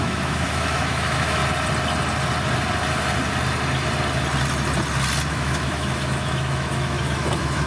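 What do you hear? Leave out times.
Komatsu D31P crawler bulldozer's diesel engine running steadily as the dozer pushes a load of soil with its blade, a constant low engine note with no changes in speed.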